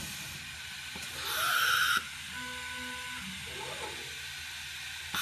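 Multicam MG Series CNC router's automatic tool changer releasing and clamping tools: two bursts of compressed-air hiss, one about one and a half seconds in that cuts off suddenly and another starting near the end. A faint short tone comes in between.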